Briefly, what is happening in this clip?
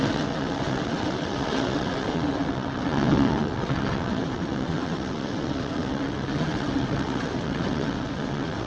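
Passenger train running at speed, heard from inside the carriage.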